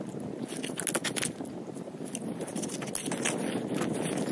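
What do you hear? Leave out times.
Small campfire of dry twigs and tinder crackling.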